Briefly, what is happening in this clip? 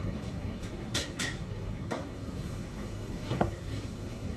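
Pizza-kitchen work over a steady low hum: scattered knocks and clatter of metal tools.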